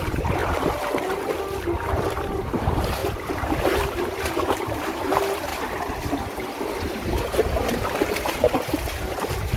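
Small waves washing and lapping onto a sandy beach, with a faint steady hum in the background and a few light scuffs.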